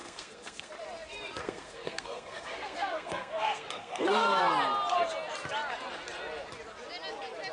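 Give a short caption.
Voices shouting and calling out across an outdoor football pitch.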